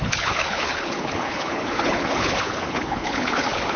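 Steady water and wind noise, with a few faint splashes.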